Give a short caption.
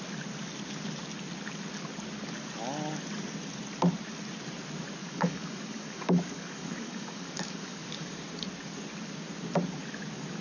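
Water lapping steadily against a plastic sit-on-top kayak hull on calm sea.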